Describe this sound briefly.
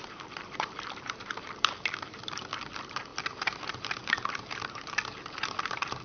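A small metal utensil beating a wet sour cream and egg mixture in a plastic cup, clicking and scraping quickly against its sides.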